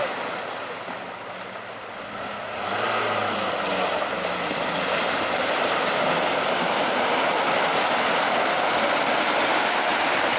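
Lada Niva 4x4 driving through a shallow river, water splashing and churning around its wheels over the engine running underneath. The splashing grows louder from about two and a half seconds in as the vehicle comes closer.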